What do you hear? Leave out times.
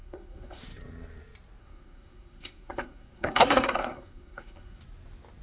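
A few light clicks and knocks of handling.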